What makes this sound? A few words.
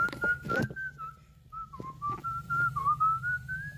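whistling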